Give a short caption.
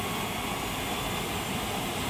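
Steady cabin noise of a Boeing 737 airliner on descent: the jet engines and the air rushing past the fuselage make an even, loud roar.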